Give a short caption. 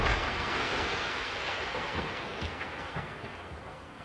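Industrial smokestack crashing to the ground during demolition: a loud rolling rumble of impact.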